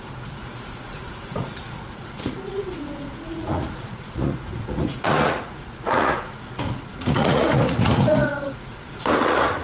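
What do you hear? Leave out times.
Shop sounds of clamping a hickory panel glue-up: boards and bar clamps handled with scattered clicks and knocks.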